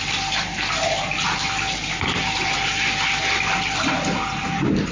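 Kitchen faucet running into a stainless steel sink as hands are rinsed under it, a steady hiss with a single knock about halfway through. The water sound cuts off just before the end.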